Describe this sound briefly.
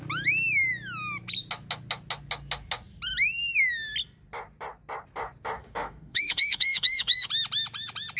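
Javan myna singing energetically.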